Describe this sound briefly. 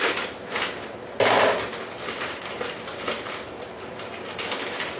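Things being handled on a kitchen counter.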